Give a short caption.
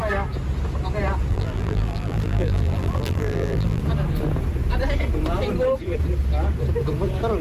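Low, steady rumble of a Mercedes-Benz OH 1526 NG bus's diesel engine heard from inside the cabin, with indistinct talk from people on board over it.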